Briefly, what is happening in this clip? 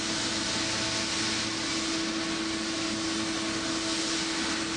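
Boeing 777-200's twin turbofan engines running at idle: a loud, steady jet engine noise with a constant low tone and a slow, even pulsing underneath.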